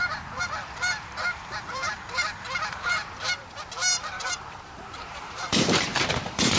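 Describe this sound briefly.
A flock of geese honking in flight, many short calls overlapping and repeating.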